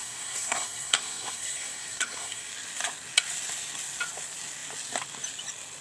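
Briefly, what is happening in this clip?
A spoon stirring raw chicken pieces and vegetables in a metal pot, with irregular clicks and scrapes against the pot over a steady sizzle from the sauté underneath.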